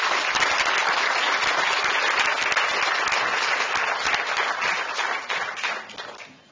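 Audience applauding: many people clapping together, tailing off and dying away near the end.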